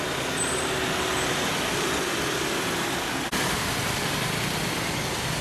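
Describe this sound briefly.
Street traffic: engines and tyres of cars and motor scooters passing on a busy city road, a steady rumble.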